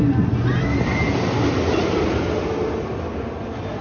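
Steel roller coaster train rolling along its track, a rumble that swells to its loudest about two seconds in and eases near the end, with a brief high squeal about a second in.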